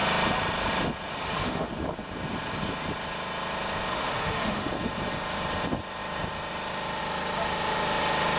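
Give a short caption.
Fire truck engine running steadily at constant speed, with a steady drone.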